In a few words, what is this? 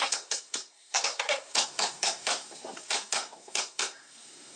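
hammer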